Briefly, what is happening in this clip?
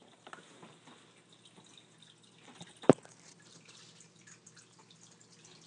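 Scattered light clicks and scratching from a dwarf hamster moving about in wood-shaving bedding and a plastic cage tube.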